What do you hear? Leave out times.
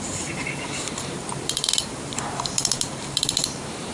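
1950s Monti Super half-bale fixed-spool reel clicking as its front is worked by hand.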